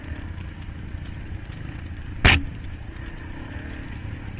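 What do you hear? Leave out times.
Suzuki DR-Z400 dirt bike's single-cylinder four-stroke running along a rocky, rutted trail, heard from a camera mounted on the bike, with engine and ride noise throughout.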